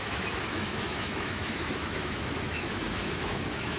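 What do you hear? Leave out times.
Loaded coal train's hopper cars rolling past close by: a loud, steady clatter of steel wheels over the rails, with brief high-pitched wheel squeal now and then.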